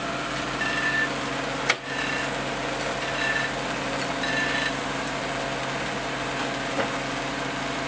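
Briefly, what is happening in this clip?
Restored antique circular sawmill running between cuts, with no blade in the wood: its power unit and drive give a steady hum.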